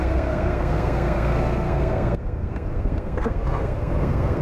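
Honda Forza 350 scooter's single-cylinder engine running as it rides off, with wind rumbling on the microphone. The sound changes abruptly a little over two seconds in.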